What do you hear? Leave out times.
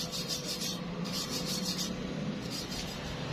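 Hand wire brush scrubbing a freshly chipped stick weld on galvanized square steel tube, cleaning off the remaining slag, in several bursts of scratching strokes over a steady low hum.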